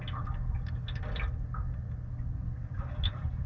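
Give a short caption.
Water lapping and slapping against the canoe's hull in small irregular splashes, over a steady low rumble of wind on the microphone.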